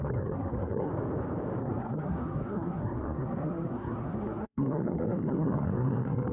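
Storm wind blowing hard against a tent, a loud, steady rushing noise. It drops out completely for an instant about four and a half seconds in, then resumes.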